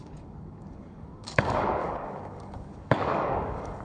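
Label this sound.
gunshot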